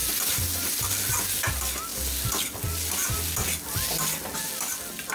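Metal ladle scraping and clinking against a metal wok as chopped omelette and holy basil are stir-fried, with food sizzling underneath. The clinks come quickly and unevenly, several a second, over a steady sizzle.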